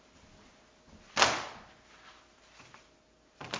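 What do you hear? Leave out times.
A series of sharp knocks at uneven intervals.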